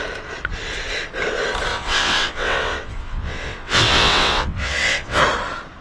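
A man breathing hard: a series of heavy, gasping breaths close to the microphone, about one a second, while fighting a big fish. A low rumble comes in near the end.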